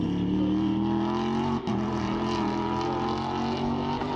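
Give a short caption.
Racing saloon car's engine running hard around the circuit, its pitch climbing slowly.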